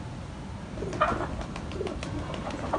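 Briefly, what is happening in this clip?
A flock of domestic pigeons cooing softly and steadily, with a few short sharp clicks among the coos.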